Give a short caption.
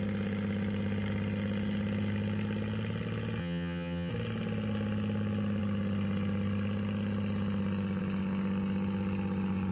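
Antique farm tractor engine running loudly at a steady speed.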